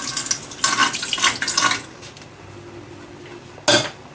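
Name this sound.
running water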